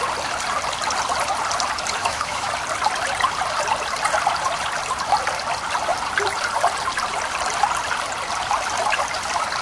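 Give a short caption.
Small stream trickling and babbling steadily.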